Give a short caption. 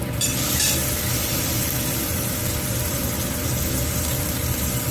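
Kuroge Wagyu steak and other food sizzling steadily on a teppanyaki steel griddle, with a few sharp clicks of the chef's metal knife and spatula against the plate.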